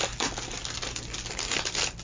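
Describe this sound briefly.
Plastic wrap and card sleeves crinkling and tearing as trading cards are handled and slipped into a rigid plastic top loader, with sharp taps and clicks.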